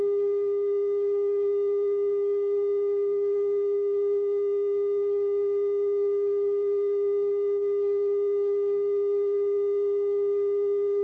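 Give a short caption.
Steady 420 Hz television test tone played with colour bars after a station sign-off: a single unbroken pitch with faint overtones.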